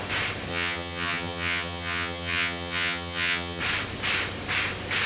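Baldwin steam locomotive No. 26 working under steam, its exhaust chuffing in an even rhythm of about two to three beats a second. A brief thin high tone sounds near the end.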